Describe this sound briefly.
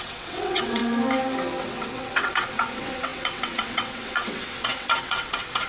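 Egg omelette sizzling in an oiled square tamagoyaki pan over a gas flame.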